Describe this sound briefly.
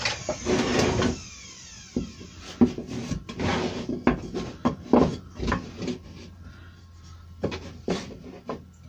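Pine frame pieces being handled on a wooden workbench.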